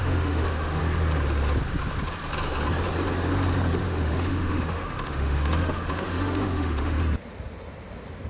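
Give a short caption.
Hero Xpulse 200 single-cylinder motorcycle engine running under way over rough rocky ground, with scattered knocks and clatter and wind noise.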